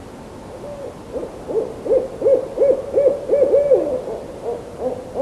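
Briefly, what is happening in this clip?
An owl hooting.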